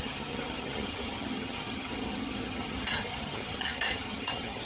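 Spoons and forks clinking against plates and bowls a few times during a meal, the loudest clink about four seconds in, over a steady low hum.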